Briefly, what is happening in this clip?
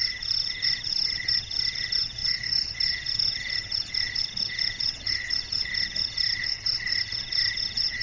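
Loud night chorus of insects.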